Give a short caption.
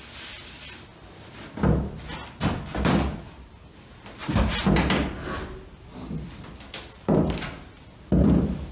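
A string of irregular knocks and clunks from handling a black stove pipe and from steps on an orange stepladder as the worker climbs down.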